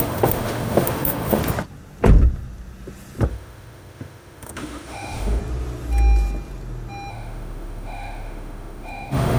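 Footsteps on hard ground, then a car door shuts with a heavy thud and a second, lighter knock follows. The car's engine starts with a low rumble while a dashboard warning chime beeps repeatedly, roughly every half second. Near the end, the steady hiss of street traffic takes over.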